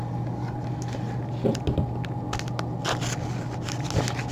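Gloved hands handling a thick trading card: a few soft clicks and rustles scattered through the middle, over a steady low hum.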